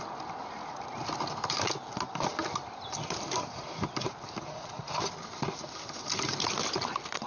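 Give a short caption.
Twigs and thorn-bush branches cracking, scraping and rustling against the camera as it pushes in among a magpie's stick nest.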